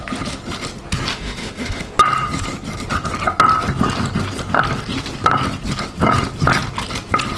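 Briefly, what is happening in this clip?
Spice paste of shallots, garlic, chilies, ginger and turmeric being ground fine by hand: irregular knocks and scrapes, with a light ring on some of the strikes.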